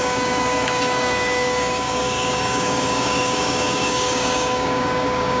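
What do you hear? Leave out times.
Multiple rip saw and double-sided planer moulder running and cutting solid wood: a steady machine whine from the spinning saw blades and cutter heads over a continuous rough cutting noise.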